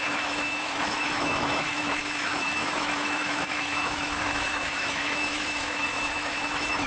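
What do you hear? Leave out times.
Handheld electric air blower running steadily with a high motor whine, blowing water off the sensors and connectors of a freshly washed car engine bay.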